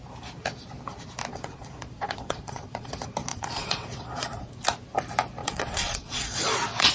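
Small white cardboard box being handled and opened by hand: faint rustling and scratching of card under the fingers with scattered small clicks, one sharper click about six and a half seconds in.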